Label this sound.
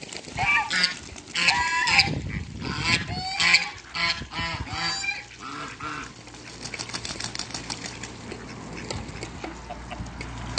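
goose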